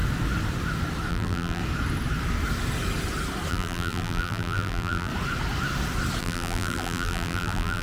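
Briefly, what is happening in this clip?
City street traffic rumbling.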